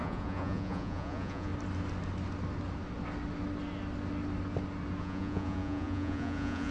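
Garaventa-CTEC Stealth II chairlift drive terminal running: a steady hum from the drive machinery, with the haul rope and chairs rolling through the sheaves and a sharp click about four and a half seconds in.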